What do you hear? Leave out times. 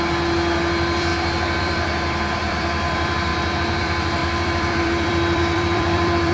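Steady drone of biogas plant machinery, with a strong constant hum and several steady tones that hold level throughout.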